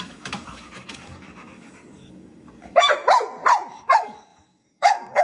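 Boxer/Staffordshire terrier mix dog barking at a walking-pad treadmill: six sharp barks in two bursts, four about halfway through and two more near the end. Faint clicking and a low hum come before the barking.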